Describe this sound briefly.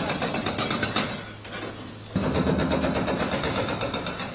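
Excavator demolishing a concrete building.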